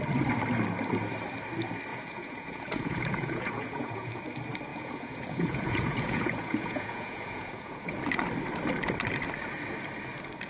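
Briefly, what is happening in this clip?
Scuba regulator exhaust bubbles heard underwater.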